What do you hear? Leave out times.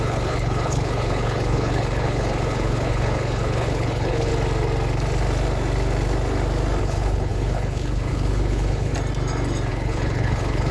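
John Deere 140 garden tractor's single-cylinder Kohler engine running steadily under load while pulling a sleeve-hitch moldboard plow through sod.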